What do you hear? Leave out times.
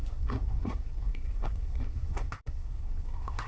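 Close-miked biting and chewing of chalk bars coated in chocolate: a dense, steady run of dry crunches over a low steady hum.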